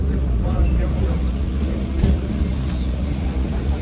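Parked cars' engines idling steadily, a deep low sound that runs throughout, with people talking over it.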